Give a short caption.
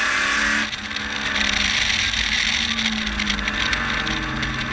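Car engine revving up and down hard with loud exhaust, heard from inside the car during a fast drive.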